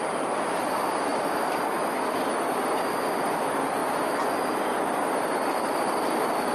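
Evening insect chorus: a steady high-pitched trill held at one pitch, over a continuous rushing background hum.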